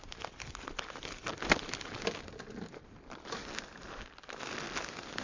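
Plastic bag of raised bed soil mix crinkling and rustling as it is handled and lifted, with irregular crackles throughout that grow denser near the end.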